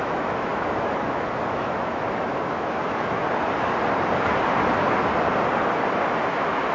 Tintagel, UK - Bossiney beach
Sitting on the beach with a Tascam DR40x. Busy doin' nuffin!